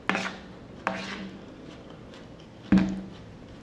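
Metal cutlery clinking against a plate: three sharp clinks, each with a short ring, the loudest about three seconds in.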